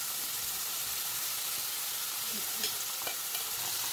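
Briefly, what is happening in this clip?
Sliced onions frying in oil in a metal pot, a steady sizzle, with a spoon now and then scraping and clinking against the pot as they are stirred.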